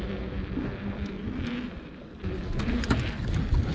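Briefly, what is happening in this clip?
Mountain bike's knobby tyres rolling over a concrete skatepark bowl: a humming buzz that rises and falls in pitch as the speed changes through the transitions, over a low rumble. Short knocks and clicks from the bike are scattered through it.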